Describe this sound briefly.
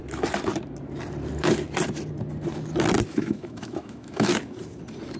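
Cardboard carton of bottled water being torn open by hand: irregular sharp cracks, knocks and scraping of cardboard and plastic bottles.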